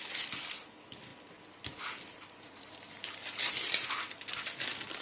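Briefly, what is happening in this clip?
Hands smoothing and pressing a creased diamond painting canvas flat, its plastic cover sheet crinkling and rustling in two main bouts.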